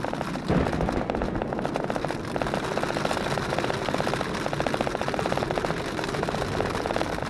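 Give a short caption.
Jeep Wrangler JKU driving slowly over a wet, rocky gravel trail: engine running steadily and tyres rolling over gravel, picked up by a camera mounted outside on the hood, under a steady rushing noise.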